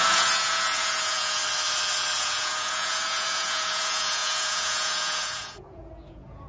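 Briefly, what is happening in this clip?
SAFUN SF9100C angle grinder running up to speed and grinding the steel blade clamped in a vise: a steady whine over a loud grinding hiss.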